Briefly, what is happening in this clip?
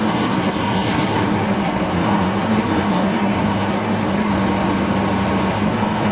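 Detroit Diesel engine running steadily under load, driving a large circular sawmill blade as it cuts through a pine log.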